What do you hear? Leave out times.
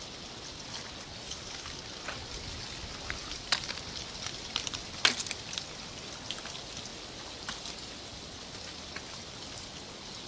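Soft, steady pattering and crackling on dry fallen leaves.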